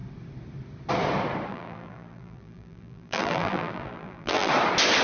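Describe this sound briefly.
Four revolver shots fired at an irregular pace, the last two close together, each report ringing out in the echo of an indoor shooting range.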